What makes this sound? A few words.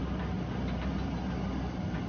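backhoe engine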